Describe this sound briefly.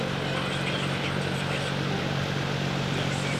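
Indoor arena room tone: a steady low hum with indistinct voices in the background.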